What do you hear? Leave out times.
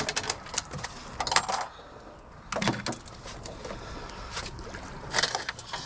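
Water sloshing against the boat's hull and the pilings, with scattered knocks, scrapes and rustles from a fish being unhooked and handled on the boat's deck.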